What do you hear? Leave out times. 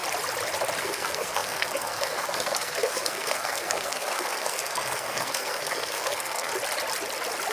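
River water running and trickling, a steady even rush.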